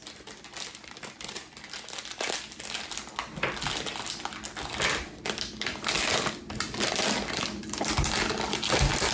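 Plastic gummy-candy bag (Haribo Twin Snakes) crinkling as it is handled, twisted and pulled at to open it; the crinkling grows louder and busier toward the end.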